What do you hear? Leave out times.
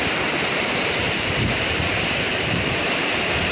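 Steady hiss of heavy rain falling on a river, mixed with the rush of water pouring down a dam spillway.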